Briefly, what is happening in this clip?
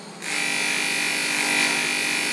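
Bench polishing motor running with a steady hum while a brass piece is pressed against its spinning buffing wheel, giving a hissing whir with a high whine.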